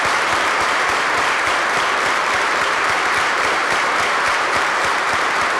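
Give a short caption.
A large crowd giving a standing ovation.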